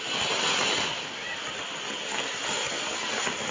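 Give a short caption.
Ground fountain fireworks (flower pots) hissing steadily as they spray sparks.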